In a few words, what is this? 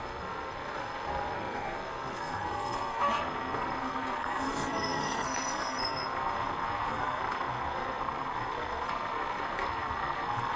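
fire engine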